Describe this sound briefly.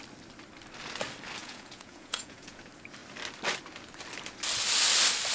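Scattered knocks and clicks of cooking utensils.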